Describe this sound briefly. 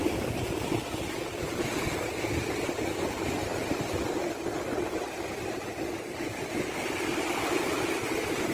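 Wind blowing on the microphone over the wash of sea waves, a steady noise that swells and eases.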